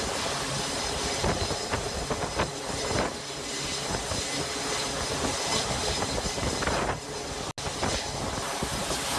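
Steady rush of wind buffeting a microphone on an aircraft carrier's flight deck under way, a dense rumbling noise with no clear tone. The sound cuts out for an instant about seven and a half seconds in.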